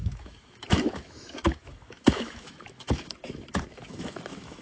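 An ice spud bar chopping into river ice at a trap hole: about six sharp strikes, one every half second to a second, with slushy water noise between them. The strikes stop near the end.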